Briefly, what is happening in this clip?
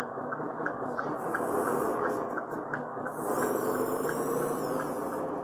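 Radio-controlled CAT 140H grader's engine sound, a diesel-like drone that idles steadily.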